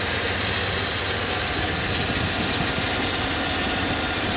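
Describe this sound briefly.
Engine of a 1989 Chevrolet C2500 pickup truck idling steadily.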